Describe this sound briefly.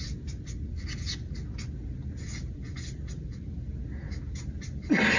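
Felt-tip marker writing on flip-chart paper: a run of short scratching strokes.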